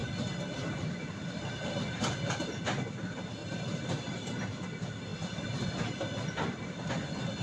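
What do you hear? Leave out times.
Train of empty flat wagons rolling past close by: steady rumble and clatter of wheels over rail joints.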